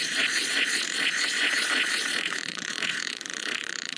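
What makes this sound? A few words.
fishing reel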